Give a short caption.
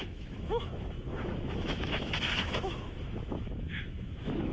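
Heavy wind buffeting an action camera's microphone as a snowboarder rides fast through deep powder, with the rushing hiss of the board and snow spray surging at each turn.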